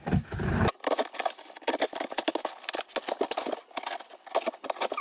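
Scissors slitting the packing tape along the seam of a large cardboard box: an irregular run of scratchy clicks and crackles.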